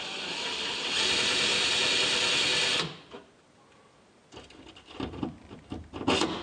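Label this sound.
drill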